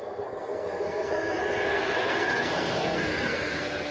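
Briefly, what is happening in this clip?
V100 diesel locomotive hauling a railway crane wagon passing by.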